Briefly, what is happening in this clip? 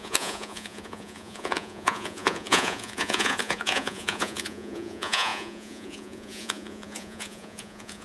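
Hands working among a motorcycle's wiring and plastic fairing.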